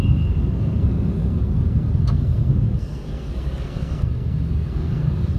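Low, steady rumble of city traffic heard from inside a car, with a short high whistle tone right at the start and a single click a little over one and a half seconds in; the rumble drops slightly about two and a half seconds in.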